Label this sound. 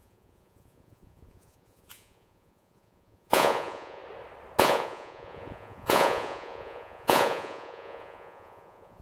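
pistol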